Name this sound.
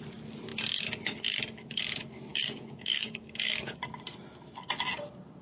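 ratchet wrench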